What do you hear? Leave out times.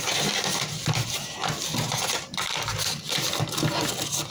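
A sheet of lined notebook paper being folded and creased by hand: irregular rustling and crinkling with many sharp crackles as the folds are pressed down.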